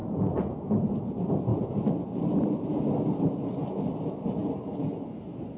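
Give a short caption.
Thunder rolling.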